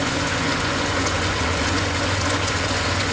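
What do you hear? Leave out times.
Chicken feet and livers simmering in a thick sauce in a frying pan, bubbling and popping steadily as the sauce reduces.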